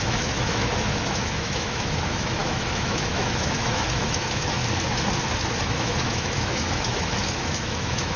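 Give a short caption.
Heavy rain pouring down steadily onto wet stone paving, a dense, even hiss of splashing drops.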